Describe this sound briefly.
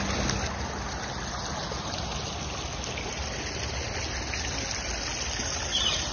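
Small woodland stream trickling steadily.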